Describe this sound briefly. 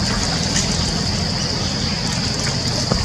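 Steady background noise with a constant high-pitched hum and a few faint clicks.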